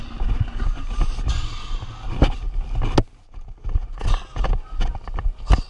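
Handling noise from a camera mounted on a marching tuba: knocks, rubs and thumps as the horn is swung and carried. In the second half come sharp clicks at a fairly even pace, like running footsteps on the field.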